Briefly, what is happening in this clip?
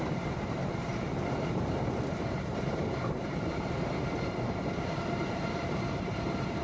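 Combine harvester's diesel engine and machinery running loudly and steadily as the machine drives along a road.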